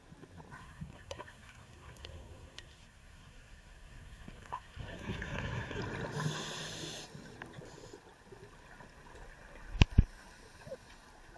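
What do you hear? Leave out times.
Scuba breathing heard underwater: short hisses of inhaling through the regulator and gurgling rushes of exhaled bubbles, with a few sharp knocks.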